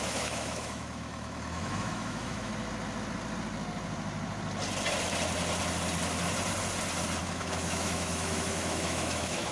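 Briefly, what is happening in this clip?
Engine of a homemade olive-harvesting machine running steadily, its note shifting up and down several times as its hydraulic boom works the frame into the trees.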